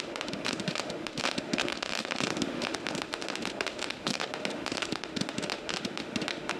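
Pyro Diablo 'Dragon King' 500-gram zipper cake, a 432-shot rapid-fire consumer firework, firing in an unbroken stream of sharp pops, several a second, with a louder report near the end.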